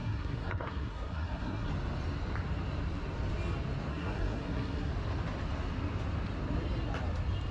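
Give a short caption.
Roadside street ambience: a steady low rumble of traffic.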